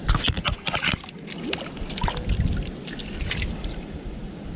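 A hooked crappie splashing at the water's surface as it is reeled in: a quick flurry of sharp splashes in the first second, then a few lighter ones, over a steady low rumble.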